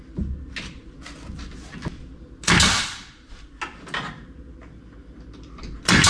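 Two loud sharp bangs about three and a half seconds apart, each trailing off over about half a second, with lighter knocks and taps between them, from tongue-and-groove pine ceiling boards being worked and fastened into place overhead.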